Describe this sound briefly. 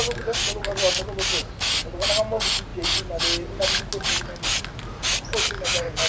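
Aerosol can of Plasti Dip spraying onto an alloy wheel.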